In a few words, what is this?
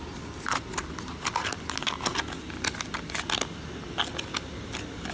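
slime container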